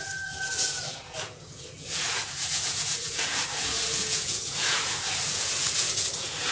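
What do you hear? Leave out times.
Dry sand and cement mix crunching and crumbling as hands squeeze and rub it in a bowl, with the gritty hiss of loose powder being poured and sifted, full of small irregular crackles.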